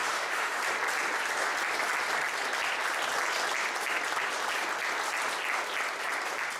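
Lecture-hall audience applauding steadily, ending abruptly in a cut.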